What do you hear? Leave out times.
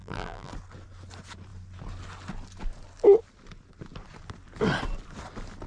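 Footsteps on rocky desert gravel, mixed with scattered knocks and rattles of saddle and pack gear on a saddled mule being handled.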